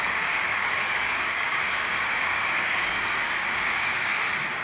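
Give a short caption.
Märklin H0 model freight train rolling past on C-track.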